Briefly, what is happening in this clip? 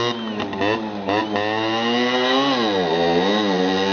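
Small single-cylinder moped engine revving up and down while the bike is held in a wheelie. Its pitch dips and climbs again several times.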